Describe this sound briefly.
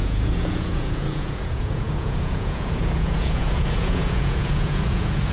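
Margarine being scraped from a plastic tub into a large metal wok.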